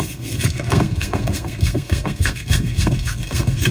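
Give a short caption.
Phillips screwdriver backing out the bottom-cover screws of a Dell Latitude E6330 laptop, with hands handling the laptop.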